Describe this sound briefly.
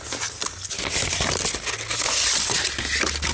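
Close-up paper and cardboard handling: a small cardboard film box opened and a folded paper leaflet unfolded, with crinkling, tearing-like rustles and many small irregular clicks and taps.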